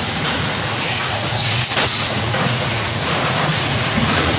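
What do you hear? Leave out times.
Two-cavity PET stretch blow molding machine running.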